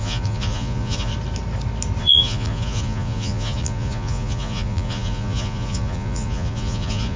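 Knitting needles clicking and scraping faintly as stitches are worked, over a steady low hum. About two seconds in, one short, loud high-pitched ping stands out.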